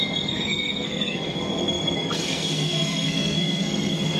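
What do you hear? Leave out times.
JR West 115-series electric train rolling along the platform, its wheels squealing on the rail in high, steady tones over the running noise of the cars.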